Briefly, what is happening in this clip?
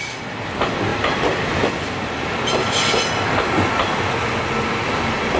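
KiHa 48 diesel railcar train running past slowly along a station track, its engines running and its wheels clacking over the rail joints. A thin high squeal rides over it through most of the passing.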